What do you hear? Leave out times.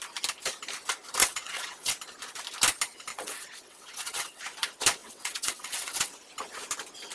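Metal eyelet rings of curtains clicking and clinking against a metal curtain rod as the curtains are slid and drawn along it.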